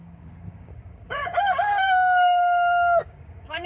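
A rooster crowing once. About a second in, a few short broken notes lead into one long held note that ends abruptly.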